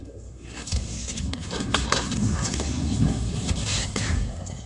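Close rustling and light clicks of hands handling a small plastic toy railroad crossing sign, with cloth brushing near the microphone.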